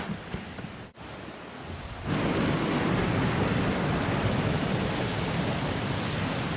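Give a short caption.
Forest stream rushing down a small rocky cascade.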